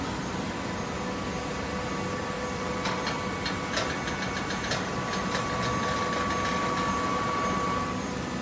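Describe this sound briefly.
Automatic hydraulic baler running with a steady hum of motor and pump carrying several held tones.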